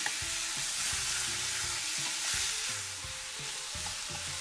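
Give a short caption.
Marinated beef strips sizzling in a hot oiled frying pan as they are tipped in and stirred with a wooden spatula.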